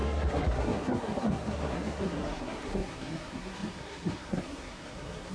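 Thunder rumbling and dying away over steady rain.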